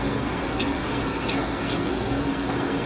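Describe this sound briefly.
Steady low electrical hum of a kitchen's room tone, with faint soft ticks from handling food on a plate.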